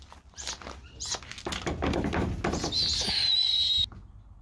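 Snowy owl chick giving its hissing, screeching begging call for food: a few short hissy calls, then one drawn-out screech that cuts off suddenly, with knocking and rustling in between.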